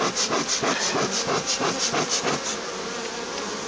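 Bee smoker's bellows pumped in quick puffs, about five a second, stopping a little before three seconds in. Under them is the steady hum of honeybees on the open hive frames.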